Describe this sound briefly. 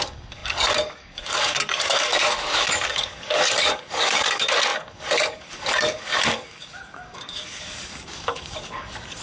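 Fibreglass extension ladder being raised on its rope and pulley: fast runs of metallic clacks and rattles as the aluminium rungs and rung locks slide past each other.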